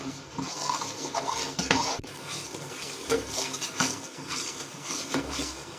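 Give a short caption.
Steel spatula stirring and scraping through thick besan roasting in ghee in a steel pan, in quick repeated strokes against the metal.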